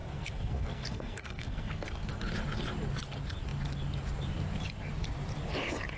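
Braised pork leg being torn apart by hand, with many short wet clicks and smacks of sticky skin and meat pulling away, then a louder bite and chew about five and a half seconds in. A steady low rumble runs underneath.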